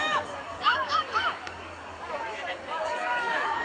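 Sideline voices shouting short, high-pitched calls of encouragement: one at the start, a quick run of several about a second in, and a louder one near the end, over a low background of crowd chatter.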